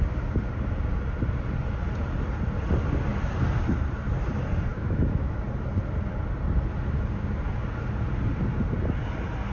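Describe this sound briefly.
Car driving on a paved road, heard from inside the cabin: steady low engine and tyre rumble with road noise.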